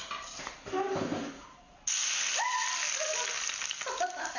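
Hot oil poured over boiled lobsters topped with dried chilies and shredded aromatics, starting with a sudden loud sizzle about one and a half seconds in that keeps hissing.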